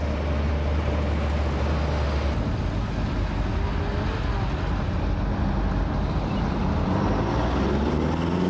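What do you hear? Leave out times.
Steady road noise heard from inside a moving car in traffic.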